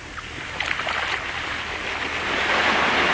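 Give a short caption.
A rushing, wind-like noise that swells and fades several times.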